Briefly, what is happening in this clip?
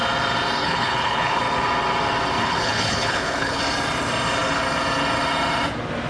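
Shopsmith Mark V 520 running steadily with its sanding disc spinning.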